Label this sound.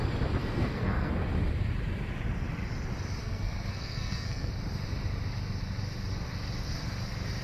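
RC airplane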